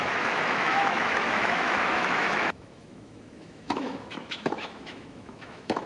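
Crowd applause that cuts off suddenly about two and a half seconds in. Then tennis racquets hitting the ball: a serve a little over a second later, followed by a few more sharp hits in the rally.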